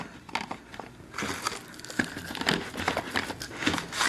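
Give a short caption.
Small plastic containers and packets clicking and knocking against a clear plastic jar as they are packed into it, with crinkling of plastic wrap and paper.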